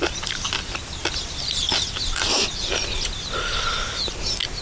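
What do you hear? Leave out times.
A person chewing and biting crunchy food close to the microphone, with many short wet crunches: mouthfuls of spicy seafood papaya salad with crunchy jellyfish.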